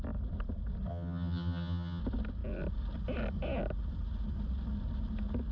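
Wind buffeting a rig-mounted action camera's microphone over the rush of water under a planing windsurf board, with spray and chop slapping against the board and bursts of splashing a few seconds in.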